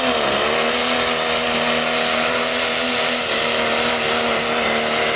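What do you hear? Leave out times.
Diesel pickup truck pulling a weight sled at full throttle.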